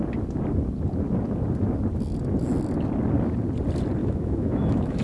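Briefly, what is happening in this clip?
Wind buffeting the microphone on open water: a steady low rumble, broken several times by short bursts of hiss.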